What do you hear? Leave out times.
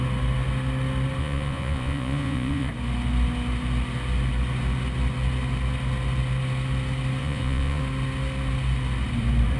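Renault Clio R3 rally car's 2.0-litre four-cylinder engine at full effort on a special stage: the revs climb and drop sharply with each gear change, several times over.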